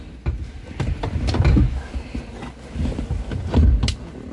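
Scattered clicks and knocks of parts and tools being handled while a car's steering column is refitted under the dashboard, with one sharp knock followed quickly by a second near the end.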